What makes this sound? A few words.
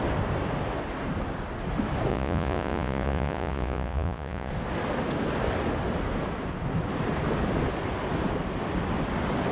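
hull wash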